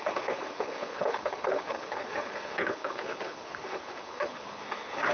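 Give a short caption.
Plastic motorcycle headlight fairing being handled and fitted against its metal brackets: irregular light knocks, clicks and rubbing, a few sharper taps among them.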